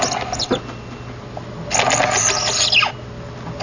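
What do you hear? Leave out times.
Motor-driven test fixture turning a ZT-102 multimeter's rotary function switch back and forth in an endurance life test.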